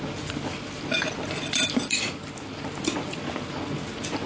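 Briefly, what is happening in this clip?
Metal fork clinking against a plate while eating: about ten short, sharp clinks at irregular intervals.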